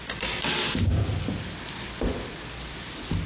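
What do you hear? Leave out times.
Book pages and loose sheets of paper rustling as they are handled at a wooden lectern close to the microphone.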